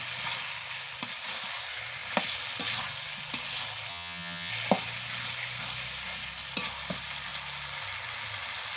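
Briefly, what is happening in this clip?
Spice paste with potatoes, onion and tomato frying in hot oil in a metal kadai while being stirred: a steady sizzle, with a metal spatula scraping and clinking against the pan now and then.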